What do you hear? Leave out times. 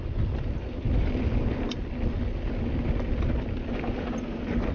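Wind buffeting the microphone while riding a mountain bike along a trail, over a steady rumble and rattle of the moving bike.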